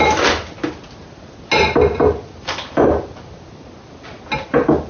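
Dishes and bowls knocking and clattering as they are moved about on a kitchen counter: a handful of separate clatters with quiet gaps between them.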